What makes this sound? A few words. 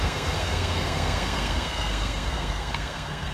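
freight train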